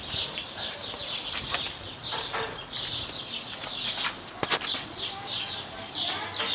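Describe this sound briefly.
Small birds chirping continuously in a dense chorus of short, high notes.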